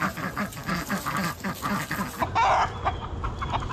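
A flock of chickens and ducks calling: a rapid run of short clucks and calls, about four a second. About two and a half seconds in, it gives way to one louder, rougher burst of sound.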